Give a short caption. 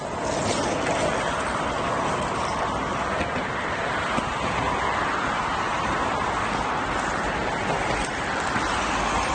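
Steady urban traffic noise mixed with inline skate wheels rolling on rough asphalt.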